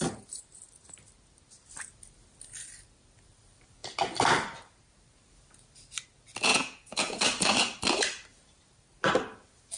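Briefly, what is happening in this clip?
Hard plastic novelty containers being handled and opened, with clicks and knocks of their plastic parts, and dry shredded paper filler rustling as it is tipped out toward a glass dish. The sounds come in a string of separate short bursts.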